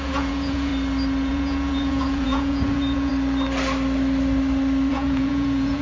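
Liebherr LH 26 M wheeled material handler running: a steady whining tone over a low engine hum, with a loud metal crash as the grapple handles scrap at the very start and another about three and a half seconds in.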